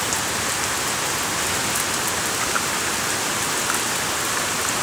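Heavy rain falling steadily: a constant hiss with scattered ticks of drops.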